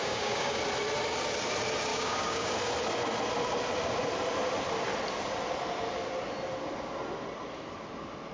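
Renewed Tokyo Metro 05 series subway train with a Toshiba PMSM VVVF inverter running through the platform. Its inverter and motors give several steady tones over the rumble of the wheels, and the sound eases off near the end.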